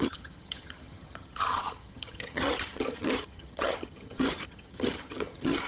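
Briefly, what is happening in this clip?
Close-miked eating: bites crunching through chocolate-covered ice cream bars and candy.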